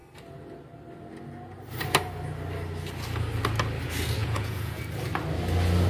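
Hands working cable connectors on a printer's main circuit board: plastic rustling with a sharp click about one and a half seconds in and a few lighter clicks, over a low steady hum.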